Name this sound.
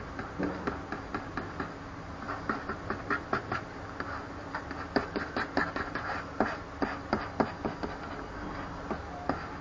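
computer mouse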